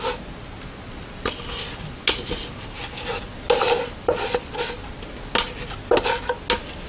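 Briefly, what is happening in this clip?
Plastic bowl scraper scraping banana bread batter out of a mixing bowl into a baking pan: soft wet scrapes broken by irregular taps and knocks of the scraper and bowl, a few louder ones with a brief ring of the bowl.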